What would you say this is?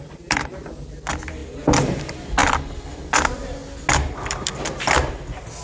Sound effects > Objects / House appliances
FOLYProp-Samsung Galaxy Smartphone, CU Billiards, Balls, Into Box Nicholas Judy TDC
Billiards balls into box.
foley, box, Phone-recording, billiards, balls